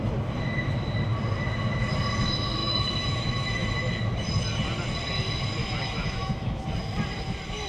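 A steady low rumble with a high whine made of several held tones. The whine sets in about half a second in and fades out near the end, like a machine passing at a distance.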